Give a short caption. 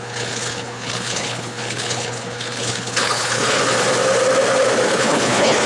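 Drill press driving a large hole saw through 10-gauge steel plate, cutting all the way through into a groove already half cut: a steady motor hum under a harsh metal-cutting noise.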